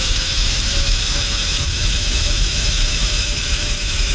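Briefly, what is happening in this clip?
Zip-line trolley pulleys running along the steel cable at speed.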